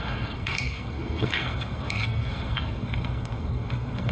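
Light clicks and taps of small plastic and metal parts, spread out and unevenly spaced, as fingers work the circuit board of a 1964 Hitachi TH-620 pocket transistor radio loose from its plastic case.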